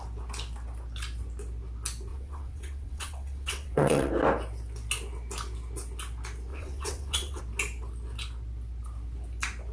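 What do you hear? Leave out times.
Eating at a table: chopsticks clicking against bowls and a takeout container, with chewing.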